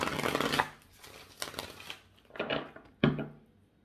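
A deck of tarot cards being shuffled: a dense, loud run of card flicks in the first second, then a few shorter, quieter bursts of card handling.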